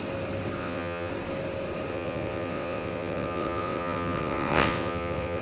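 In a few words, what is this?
room tone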